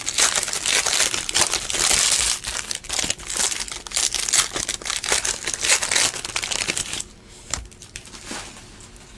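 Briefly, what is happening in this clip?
Foil trading-card pack wrappers being torn open and crinkled by hand, an irregular crackling and rustling that keeps going throughout.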